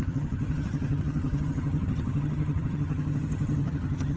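An engine idling steadily with an even, fast pulse, with a light click about four seconds in.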